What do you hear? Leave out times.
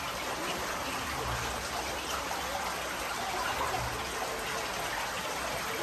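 Shallow rocky mountain stream flowing, a steady rush of water.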